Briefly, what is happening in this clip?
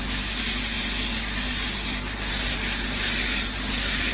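Belt grinder grinding the tapered point of a 16 mm steel round bar: a steady, high rasp of steel on the abrasive belt over the grinder motor's hum, easing briefly a few times.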